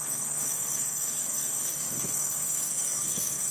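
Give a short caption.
Welded-rail train creeping along while long steel rails slide off its cars: a steady high-pitched squeal of steel on steel over the low hum of the unloading machine's engine.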